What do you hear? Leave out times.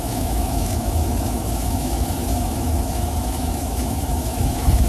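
Sliced onions and bell peppers sizzling on a hot flat-top griddle, a steady hiss.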